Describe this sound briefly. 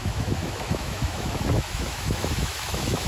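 Strong gusting wind through leafy trees.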